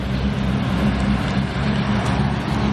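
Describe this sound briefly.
Classic cars driving slowly past one after another, their engines running with a steady low hum.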